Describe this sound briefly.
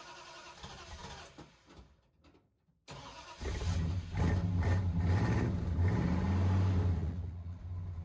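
1970 Dodge Charger 500 engine on a cold start.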